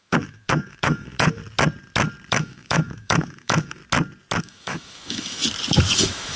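Claw hammer driving a nail into the wooden floor boards: about a dozen quick, even blows, close to three a second, with the nail ringing faintly. The blows stop about four and a half seconds in, followed by one sharp knock and a steady rustling hiss.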